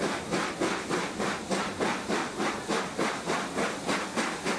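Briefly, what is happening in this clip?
Steam locomotive working hard, heard from a carriage.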